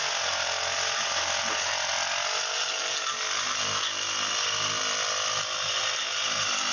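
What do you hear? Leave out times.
Small two-stroke brush cutter engine running loud and steady, its pitch drifting up and down as the throttle is worked.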